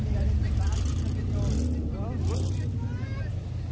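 Car engine idling with a steady low rumble.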